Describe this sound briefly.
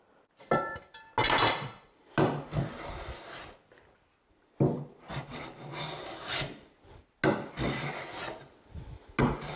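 Jack plane with a cambered iron taking light shavings along the edge of a hardwood board.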